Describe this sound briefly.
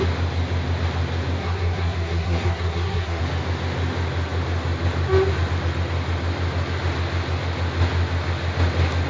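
Boat engine running steadily at low speed, a pulsing low drone over the hiss of water and wind.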